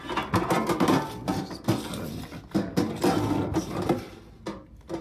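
Items being lifted out of a metal collector's tin: irregular clinks, knocks and scrapes of handling, the loudest about a second in and again about three seconds in, dying away near the end.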